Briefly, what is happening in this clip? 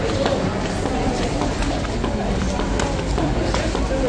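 Crowd of visitors talking in many overlapping voices, with scattered footsteps on stone paving.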